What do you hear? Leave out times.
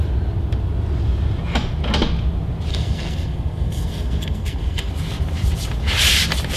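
A stereo switched to its phono input with no record playing, giving a steady low hum. Clicks, knocks and a few short scraping noises come from a turntable being handled.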